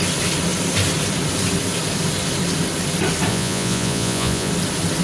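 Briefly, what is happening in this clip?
Onion-tomato masala bubbling and sizzling steadily in hot oil in an aluminium pot, with raw chicken pieces just added to fry.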